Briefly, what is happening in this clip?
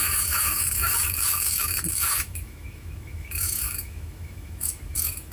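Fishing reel ratcheting in spurts while a hooked carp fights on the line.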